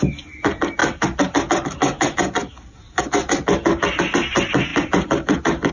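Felting needle stabbing repeatedly through wool fibres and a felt backing into a foam pad: a quick, even tapping of about seven strokes a second, with a short break about halfway through.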